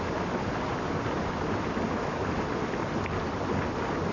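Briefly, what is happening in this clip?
A small rocky brook rushing steadily over a low drop and riffles of stones.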